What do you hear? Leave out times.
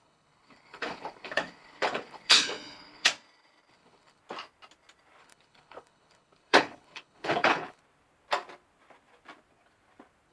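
Mechanism and cabinet of an Aristocrat Arcadian electromechanical slot machine being handled: a string of clicks and metal clunks.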